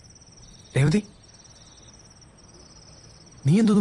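Crickets chirping in a steady, high, rapidly pulsing trill. Over it, a man's voice calls "Hello?" at the start, about a second in, and twice near the end.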